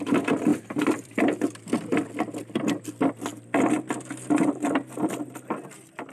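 A freshly landed giant trevally thrashing on the wooden floor of a boat: a rapid, irregular run of thumps and slaps, several a second, thinning out near the end.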